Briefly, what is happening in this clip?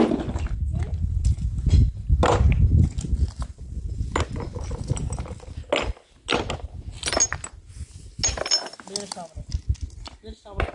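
Flat stones clacking against one another as they are picked up by hand and dropped into a pile in a round sieve: irregular sharp knocks over a low rumble.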